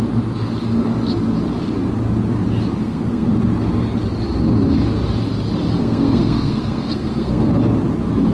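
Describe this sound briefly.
Low, steady rumbling background noise that swells a few times, with no clear single event in it.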